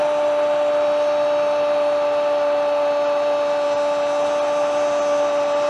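A football commentator's long, drawn-out goal cry, one vowel held at a steady high pitch for the whole stretch over crowd noise, celebrating a Boca Juniors goal.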